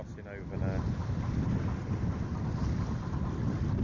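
Wind buffeting the microphone: a steady low rumble that grows a little louder after the first second.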